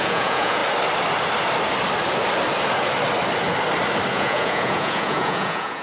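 Freight train of tank-container and container wagons passing at speed: a steady, loud rush and rumble of steel wheels on the rails, dying away near the end.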